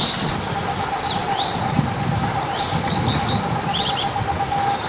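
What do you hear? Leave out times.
Sand martins calling at a sandy-cliff nesting colony.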